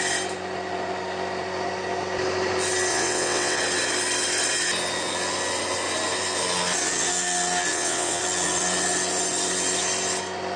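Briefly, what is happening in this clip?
A few sharp knocks of wood being handled.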